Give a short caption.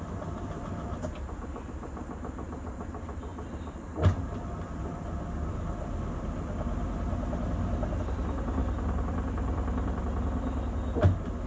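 Panasonic NA-F70G5 top-loading washing machine on its spin cycle.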